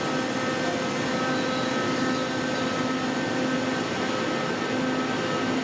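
Keisei AE-series Skyliner electric train standing at the platform, giving a steady hum with several steady whining tones over an even noise.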